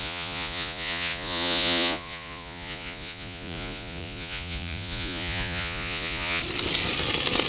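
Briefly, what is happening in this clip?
Food sizzling in hot oil in a pot over a wood fire.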